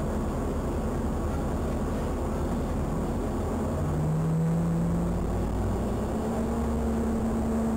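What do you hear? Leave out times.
Vehicle engine and road rumble heard from inside the cabin as it pulls away from a red light and turns. A loud, steady low rumble.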